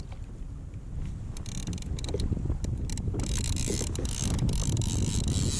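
Wind buffeting the action camera's microphone in a steady low rumble, with a rough high hiss of fine clicks joining from about three and a half seconds in.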